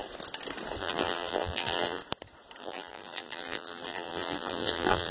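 Footsteps through dry grass and brush: irregular crunching, crackling rustles.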